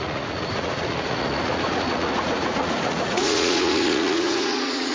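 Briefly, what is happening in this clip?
Union Pacific 844, a 4-8-4 steam locomotive, approaching and passing at speed, with the sound growing louder as it nears.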